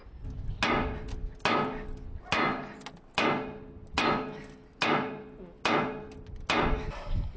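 Sledgehammer blows on steel, driving out a seized bulldozer pin: eight heavy strikes a little under a second apart, each ringing out briefly.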